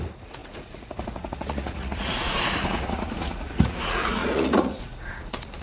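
Rummaging through folded clothes in a wooden wardrobe: fabric rustling and things being shifted about, with small clicks and one short knock a little before the middle.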